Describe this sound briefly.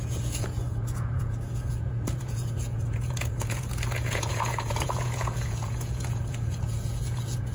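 Blocks of dyed chalk being squeezed and crumbled by hand in a bowl, with soft crunching of powder and scattered sharp snaps as pieces break. A steady low hum runs underneath.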